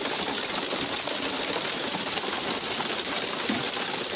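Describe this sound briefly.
A steady high-pitched hiss with birds calling over it.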